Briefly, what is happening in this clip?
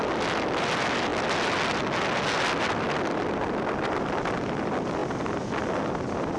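Wind rushing over the microphone of a camera riding on a moving motorcycle.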